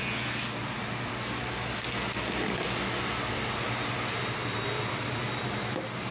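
Electric hair clipper running with a steady buzz, with a few sharp clicks about one and a half and five and a half seconds in.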